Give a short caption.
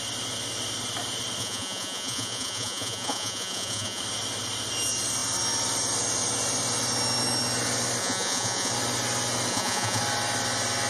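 Grizzly G1023SL 10-inch table saw running steadily, with the blade set low to cut a shallow groove in a hard maple board in two passes, one along each side.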